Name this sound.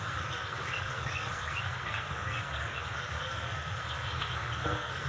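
ambience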